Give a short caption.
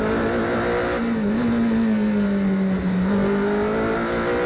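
Indy Pro 2000 race car's 2.0-litre Mazda four-cylinder engine heard onboard at racing pace: the pitch climbs under full throttle, steps down at each upshift, and falls under braking and downshifts into corners several times before climbing again.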